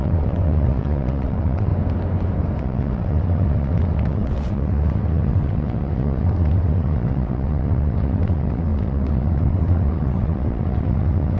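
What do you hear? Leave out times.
Low, steady drone of a 1,440-TEU container feeder ship's engines as it moves slowly past across the water, with a gently pulsing hum under a wash of harbour noise.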